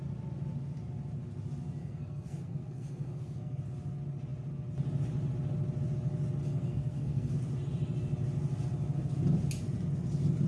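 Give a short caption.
Electric hair clippers buzzing steadily while cutting hair.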